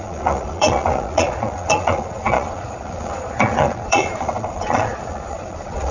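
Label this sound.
stirring pot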